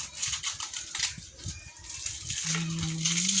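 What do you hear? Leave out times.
Clear plastic wrapping crinkling and tearing as it is peeled off a new chrome motorcycle exhaust header pipe, a steady run of crackles and small clicks.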